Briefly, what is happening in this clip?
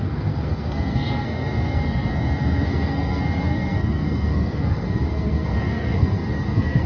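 Steady droning hum of an electric multiple-unit train standing at the platform, with a faint steady high whine over it.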